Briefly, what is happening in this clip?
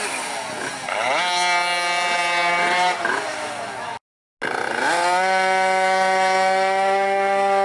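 Pocketbike's small two-stroke engine revving up and down in quick swings as it weaves through a cone slalom.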